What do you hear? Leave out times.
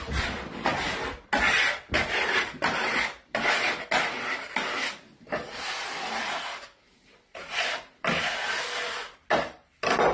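Metal bench scraper scraping across a floured wooden pastry board, about a dozen rasping strokes in quick succession.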